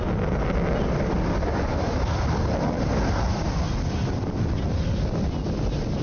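Eurofighter Typhoon's twin Eurojet EJ200 turbofans, a loud, steady jet rumble as the fighter flies its display pass.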